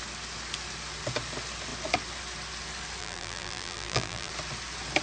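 Pork chops sizzling steadily as they sear in a stainless steel skillet, with about five short, sharp clicks as sofrito is spooned over the meat.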